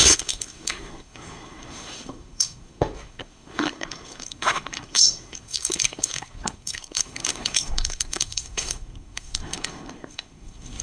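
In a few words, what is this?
plastic packaging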